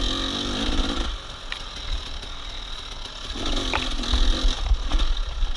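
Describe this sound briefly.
A racing vehicle's engine revving up and down again and again, with a heavy low rumble and knocks throughout.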